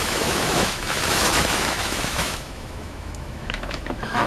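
Bubble wrap rustling and crinkling as it is pulled off a plastic window fan for about two and a half seconds. After that it goes quieter, with a few light clicks and taps from handling.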